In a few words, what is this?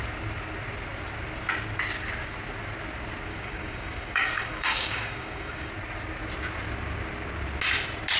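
spoon and bowl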